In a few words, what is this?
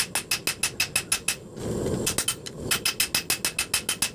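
forging hammer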